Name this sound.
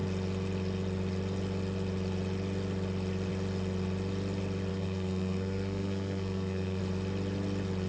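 car engine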